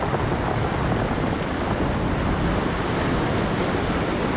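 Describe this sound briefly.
Ocean surf breaking and foaming up the shore in a steady rush, with wind buffeting the microphone.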